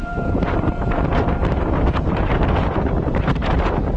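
Strong wind buffeting the camera microphone: a loud, steady low rumble broken by irregular gusts.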